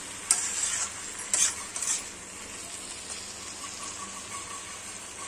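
Spatula scraping and stirring chicken fry in a kadai, four quick scrapes in the first two seconds, over a steady sizzle of the masala frying in oil.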